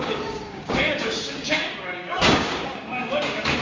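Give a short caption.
Wrestlers' bodies hitting a wrestling ring's mat: several thuds.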